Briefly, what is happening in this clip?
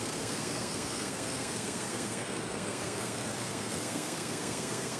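Steady loud hiss of air in a car-body paint booth, from spray guns and the booth's air flow.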